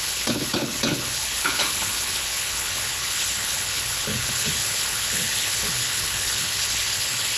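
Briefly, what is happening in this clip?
Native chicken pieces frying in a wok with a steady sizzle.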